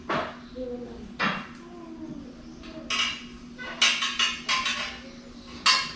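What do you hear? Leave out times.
Light metal clinks and knocks from the tubes and fittings of a steel toilet rack frame being handled and fitted together, several separate taps at irregular intervals.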